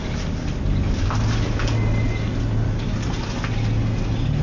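A steady low hum, with a few faint ticks and a brief thin squeak from the rusty corrugated-iron roof sheets working at their nails.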